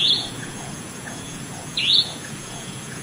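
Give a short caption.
A pika calling.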